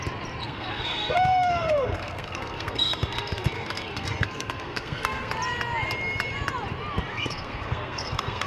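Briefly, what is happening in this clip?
Volleyball hall ambience: a steady hubbub of spectators' voices with volleyballs being struck and bouncing, sneakers squeaking on the court, and several short whistle blasts from the courts.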